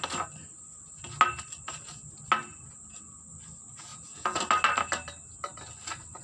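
Metal tube sections of an oil palm harvesting pole being twisted and pushed together to seat an inner twist-lock clamp: a couple of sharp metallic clicks, then a short run of rattling and scraping about two-thirds of the way through. A steady high insect drone sits underneath.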